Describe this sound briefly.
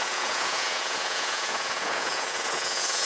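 A group of small two-stroke mopeds riding together, a steady buzz of many little engines, with the pitch sweeping up and down a few times as individual mopeds pass close.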